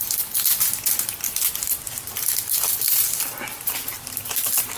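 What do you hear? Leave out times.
Small plastic instant-noodle seasoning sachets crinkling and being torn open by hand, in irregular bursts.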